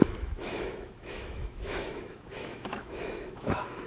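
A man breathing hard in a series of heavy puffs, about one a second, as he strains to lift a bull elk's head and cape onto his shoulders, with a brief sharp knock just after the start.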